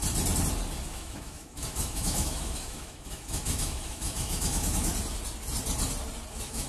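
Volkswagen Beetle's air-cooled flat-four engine running unevenly, its loudness swelling and dropping every second or two, with a deep sound likened to a barge.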